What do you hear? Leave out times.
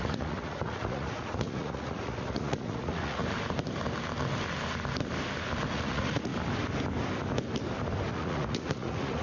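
Consumer fireworks going off.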